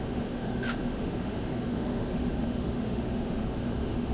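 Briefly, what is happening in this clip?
Chevy Silverado pickup driving on a snow-covered road, heard from inside the cab: a steady low rumble of engine and tyre noise.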